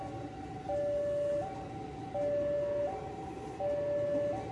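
Railway level-crossing warning alarm sounding its two-tone signal, switching between a lower and a higher tone about every three-quarters of a second, over the rumble of an electric commuter train (KRL) running past on the tracks.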